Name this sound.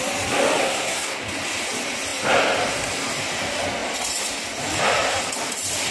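pliers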